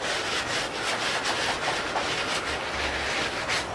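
Shoe-cleaning brush scrubbing a black sneaker with lathered cleaner, in quick, repeated back-and-forth strokes: a steady scratchy rubbing as a mark is worked off.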